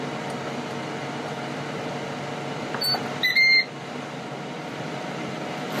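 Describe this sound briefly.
Ninja dual-drawer air fryer running.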